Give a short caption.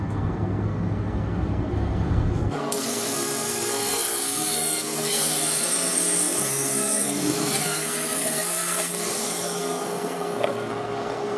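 Angle grinder cutting into a perforated sheet-metal basket.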